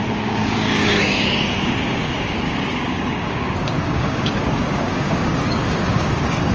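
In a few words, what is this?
traffic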